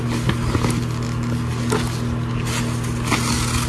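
Steady low hum of a mini fridge, with faint rustling and light ticks of fishnet tights being handled.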